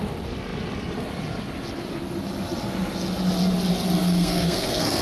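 Twin-engine propeller plane's piston engines droning steadily on its landing approach, growing louder from about halfway as it comes low overhead, with wind and surf in the background.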